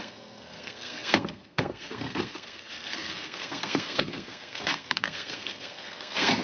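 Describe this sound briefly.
Ice cubes clattering and crunching as they are shaken and poured out of a plastic bag into a soft-sided cooler packed with bottled water, with many small knocks and a continuous rattling hash.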